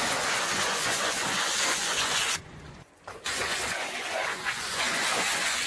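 Pressure-washer lance spraying a high-pressure water jet onto a truck's metal bodywork, a steady hiss. It breaks off for under a second about two and a half seconds in, then carries on.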